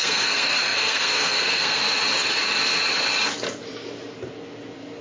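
Bathroom sink's chrome mixer tap turned on about a third of half a second in, water gushing into the basin for about three and a half seconds with a steady high tone in the flow, then shut off.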